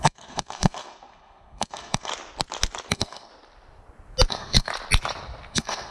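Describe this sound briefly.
A rapid series of shots from a large-calibre pistol, a dozen or so sharp cracks at uneven intervals, each with a short echo.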